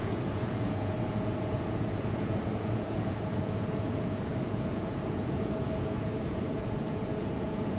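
Steady hum of an SBB double-deck electric train, a constant mid-pitched tone over a low drone.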